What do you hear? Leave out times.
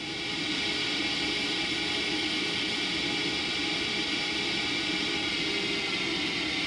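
DB Class 101 electric locomotive hauling an InterCity slowly out of the station: a steady whine of many tones from its blowers and traction equipment.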